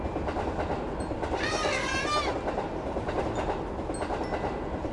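Passing train with a steady rumble and wheel clatter. An elephant trumpets about one and a half seconds in, then again near the end, each call a high sweep that dips and rises.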